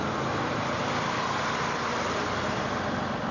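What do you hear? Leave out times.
Diesel engines of vintage AEC commercial vehicles driving past: first an AEC tractor unit pulling a trailer, growing louder as it passes.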